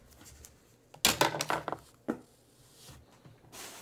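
Handling noise of a marker and a card being moved on a tabletop: a cluster of clatters and rustles about a second in, a single sharp knock just after two seconds, and a short rustle near the end.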